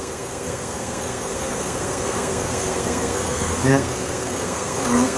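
A dense mass of honey bees buzzing in an open hive box, a steady hum that grows slightly louder over the few seconds.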